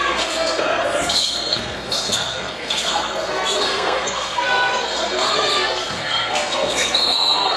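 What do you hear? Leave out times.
Live basketball game sound in a gymnasium: many voices from the crowd and players overlapping throughout, with a basketball bouncing on the hardwood court and short sharp knocks.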